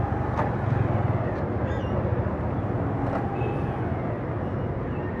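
Outdoor background noise: a steady low rumble with a few short chirps and faint clicks over it.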